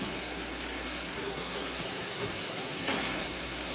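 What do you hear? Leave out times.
Kitchen cooking sounds: utensils and a pan clinking at a gas stove over a steady low hum.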